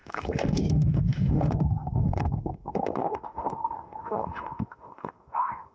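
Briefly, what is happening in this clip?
Seawater sloshing and splashing against a camera held at the surface by a swimmer.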